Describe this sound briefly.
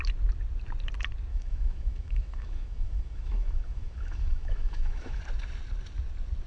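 Water churning against a camera strapped to a swimming dog, heard as a steady low rumble with small splashes and drips from its paddling.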